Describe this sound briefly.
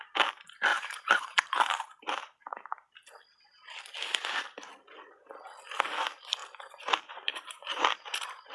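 A mouthful of matcha-powder-coated reshaped ice being chewed and crunched: dense crackling bites.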